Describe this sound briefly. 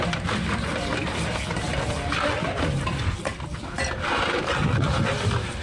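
Whole fish being washed and rubbed by hand in a large aluminium basin of water.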